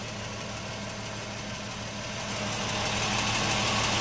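A vehicle engine idling with a steady low hum. A hiss grows louder over the last second or so.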